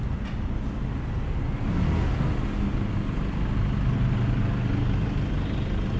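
Street traffic: a motor vehicle's engine running close by, with a steady low hum that gets louder about one and a half seconds in.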